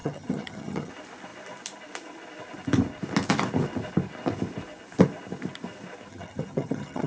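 Savannah kittens play-fighting and pouncing on a quilted bedspread: irregular soft thumps and scuffles of paws and bodies, sparse at first and busier from about two and a half seconds in.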